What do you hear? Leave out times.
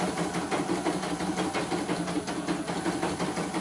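CNY E900 computerized embroidery machine, casing open, stitching steadily in a post-repair test run: a rapid, even run of needle strokes.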